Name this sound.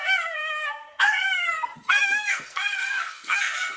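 dog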